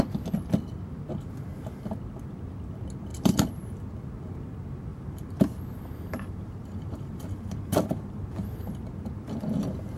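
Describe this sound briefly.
Handling noise from a die-cast toy fire truck and its plastic ladder: scattered sharp clicks and clacks.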